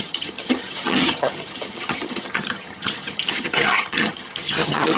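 A Pirelli racing slick being forced by hand and foot over the rim of a Marchesini magnesium wheel: irregular rubbing and scuffing of the rubber bead against the rim, loudest near the end.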